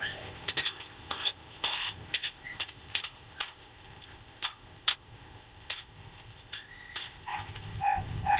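Chopped garlic sizzling in hot oil in an aluminium wok, with a metal spatula scraping and clicking against the pan as it is stirred.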